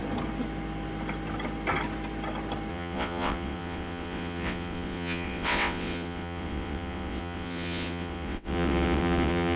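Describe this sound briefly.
Countertop air fryer oven running on air fry at 400 degrees: a steady fan hum with a few light clicks.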